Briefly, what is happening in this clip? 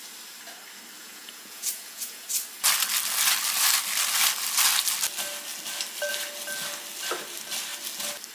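Kitchen prep sounds.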